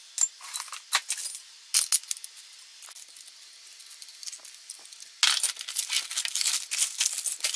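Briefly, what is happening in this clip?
Metal roller chain jangling and a socket wrench clinking as a motorcycle engine's front sprocket is unbolted and slid off its shaft: irregular sharp clinks and rattles.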